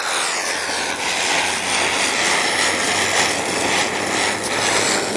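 Cock Brand ground spinner (chakri) firework whirling fast on the ground, a steady rushing hiss of sparks with a faint whistle that dips slightly in pitch about half a second in. It cuts off suddenly just before the end.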